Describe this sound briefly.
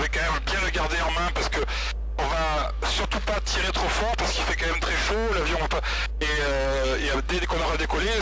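Voices over the aircraft's headset and radio audio: short transmissions early on.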